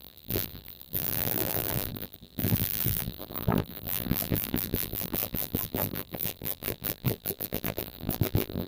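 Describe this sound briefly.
Steel hand-saw blade being rubbed by hand on a wooden workbench: two longer scraping passes.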